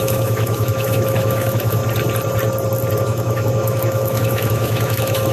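A steady hum with a faint higher tone over it, beneath the soft sloshing and light ticking of a wire whisk beating pancake batter in a glass bowl.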